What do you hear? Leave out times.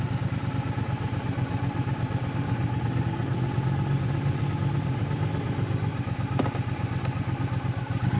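Triumph Bonneville T120's 1200 cc parallel-twin engine idling at low speed, with a few short rises in revs.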